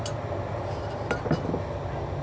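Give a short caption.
Aerosol spray can squirted into a padlock body in three short hissing bursts.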